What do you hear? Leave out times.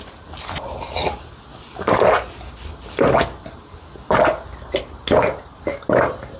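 Close-miked eating sounds.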